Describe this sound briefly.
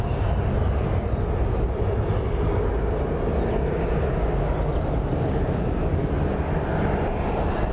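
Jet engine noise of a Boeing 737-800 airliner climbing away after takeoff: a steady low rumble from its CFM56-7B turbofans at climb thrust.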